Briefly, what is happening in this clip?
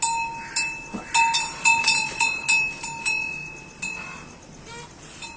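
A small metal livestock bell clanking irregularly.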